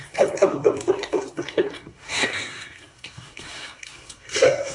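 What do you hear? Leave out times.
Water running from a bathroom sink tap, splashing in irregular bursts as a cat drinks from the stream.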